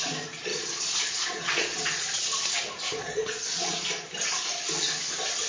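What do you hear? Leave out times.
Water running from a bidet's jet into the ceramic bowl, splashing unevenly as a Weimaraner puppy laps and snaps at the stream.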